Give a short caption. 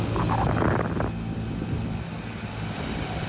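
Motorcycle riding at speed, with heavy rushing wind and road noise over the engine.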